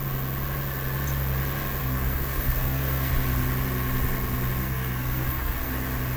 Kondopozhsky District, Republic of Karelia, Russia - Berezovka, quiet countryside
Binaural recordings. I suggest to listen with headphones and to turn up the volume
It was a warm afternoon in Berezovka, near Kondopoga, in the region of Karelia.
Recordings made with a Tascam DR-05 / from Lorenzo Minneci